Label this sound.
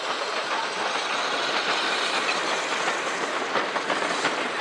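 steam train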